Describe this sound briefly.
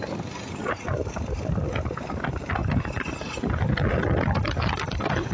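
Wind buffeting the microphone on a moving motorcycle, with the low running of a Yamaha SR400's single-cylinder engine underneath, rising and falling in gusts.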